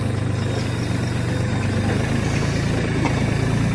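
A motorcycle engine idling steadily, its low, even firing unchanged throughout.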